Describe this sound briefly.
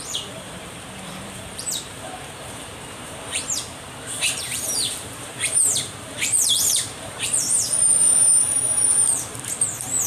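Wild birds calling.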